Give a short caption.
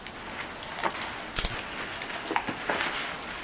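A dog digging and nosing in bedding.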